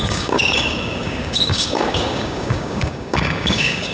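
Tennis rally on an indoor hard court: sharp racket strikes and ball bounces, with short high squeaks of shoes on the court between them.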